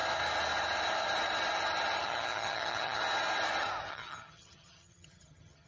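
Electric hot-air blower of the hair-dryer kind running steadily with a rushing noise and a faint whine, switched off about three and a half seconds in, its motor winding down in falling pitch.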